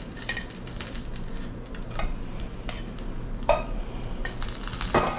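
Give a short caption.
Pan-fried dumplings sizzling in a frying pan, with many short clicks and scrapes of metal tongs and a spoon against the pans and a plate as the dumplings are lifted out.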